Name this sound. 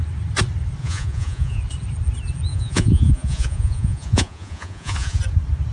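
digging bar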